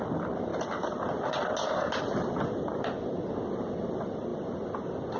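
Light, irregular clicking and rustling from hands handling makeup packaging, with one sharper click about two and a half seconds in.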